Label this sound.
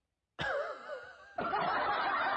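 massage gun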